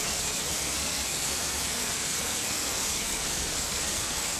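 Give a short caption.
Steady rush of water falling down a waterfall's thin cascades over a rock face.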